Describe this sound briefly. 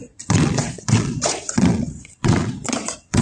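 Basketball dribbled on a concrete court.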